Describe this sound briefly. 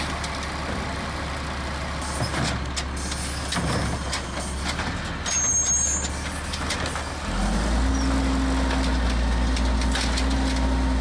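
Automated side-loader garbage truck working a wheeled recycling cart: the diesel engine runs steadily while the hydraulic arm grabs, lifts and dumps the cart, with scattered clanks and short air hisses.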